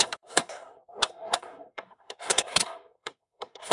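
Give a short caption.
Small metal magnetic balls clicking and snapping against one another as strips and rows are pressed together by hand, in rapid, irregular clicks and short rattles.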